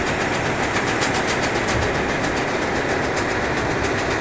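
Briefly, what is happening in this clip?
Coal mine belt conveyor running steadily: a dense, even mechanical noise of the belt travelling over its steel idler rollers.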